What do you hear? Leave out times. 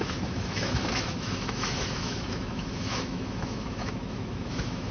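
Steady low hum inside a car cabin, with rustling and handling noises from a person moving in the driver's seat.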